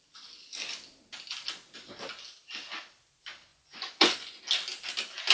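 A plastic toy storage wheel and its cardboard packaging card are handled and pulled apart, giving irregular rustling, scraping and light clicks. The two loudest knocks come about three and a half and five seconds in.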